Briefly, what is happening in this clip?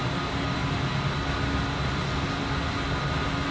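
Steady running noise heard inside a Swiss S-Bahn commuter train moving at speed: a constant low rumble from the wheels and track, with a faint steady hum over it.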